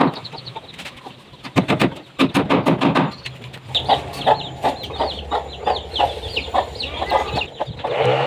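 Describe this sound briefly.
A hammer tapping on teak boards in quick runs of blows while the back panel of a wardrobe is fitted.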